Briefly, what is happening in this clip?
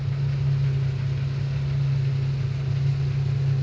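New Holland CX8090 combine harvester running steadily as it cuts barley, a constant low drone that grows gradually louder as the machine comes closer.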